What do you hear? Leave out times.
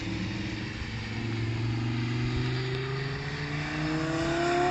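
Porsche 911 GT3 (991.1) naturally aspirated 3.8-litre flat-six accelerating hard, its pitch climbing through the gears with quick upshifts. It is heard first from inside the cabin.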